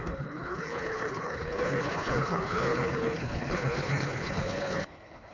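Electric motor and geared drivetrain of a 1/10-scale RGT Rescue LC70 RC rock crawler whining as it crawls over rocks, the pitch rising and falling with the throttle. The sound drops sharply in level about four and a half seconds in, and a quieter whine carries on.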